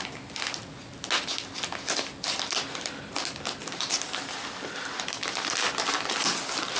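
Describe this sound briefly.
Plastic courier mailer and bubble wrap being handled and pulled about, crinkling and rustling with scattered crackles.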